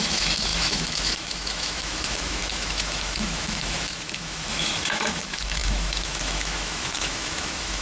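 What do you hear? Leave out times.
Plastic LED bulb housings being pried and pulled apart by hand: a run of irregular sharp clicks, cracks and scrapes, with a low hum coming and going underneath.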